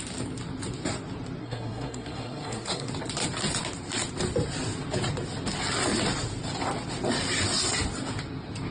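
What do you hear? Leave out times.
Scissors cutting through the packing tape on a cardboard box and the cardboard flaps being pushed open: scattered sharp snips and crackles.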